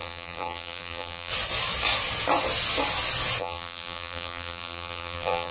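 Chopped onions sizzling in hot oil in a metal pressure cooker, stirred with a wooden spatula that scrapes the pot now and then.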